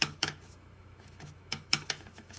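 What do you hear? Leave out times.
A big paintbrush scrubbing and tapping in the pans of a watercolour palette while mixing paint.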